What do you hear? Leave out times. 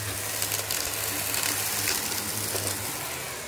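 Shark Navigator Lift-Away upright vacuum running over a shag rug, its floor nozzle sucking up bits of debris that crackle and rattle up the hose as a dense crunching.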